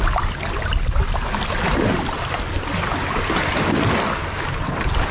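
Shallow seawater sloshing and lapping around a snorkeler working along a gill net, with a few small splashes and a low, uneven rumble of water movement.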